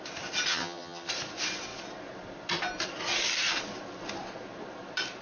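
Metal putty knife scraping through and breaking up dry, flaky freeze-dried milk on a metal freeze-dryer tray: several scraping strokes about a second apart, with two sharp clicks.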